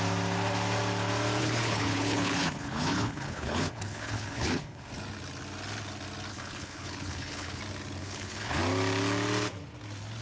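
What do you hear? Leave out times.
Monster truck engine revving hard in repeated bursts, its pitch climbing and dropping with each blip of the throttle.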